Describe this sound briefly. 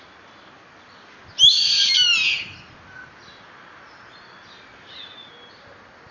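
Yellow-headed caracara calling.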